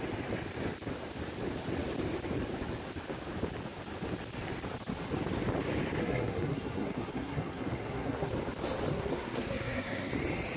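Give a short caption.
Wind buffeting the phone's microphone over general road traffic noise on a wet road.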